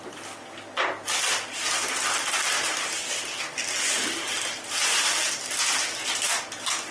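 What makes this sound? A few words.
plastic bag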